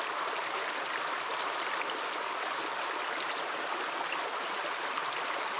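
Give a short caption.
A small rocky stream running over a low cascade of stones.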